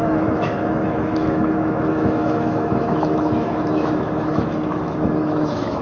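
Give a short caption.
A steady engine drone holding one even pitch throughout.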